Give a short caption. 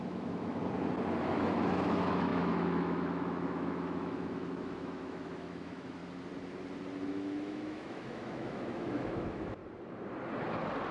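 Audi RS3 8V's five-cylinder engine heard through its valved RS exhaust under way.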